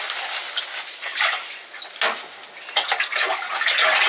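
Water running and splashing steadily, with a single sharp knock about two seconds in and a few lighter knocks near the end.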